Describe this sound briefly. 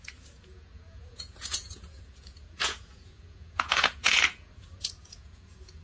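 Scattered light clicks and taps of hands handling a paracord bracelet, its plastic buckle and tools on a cutting mat.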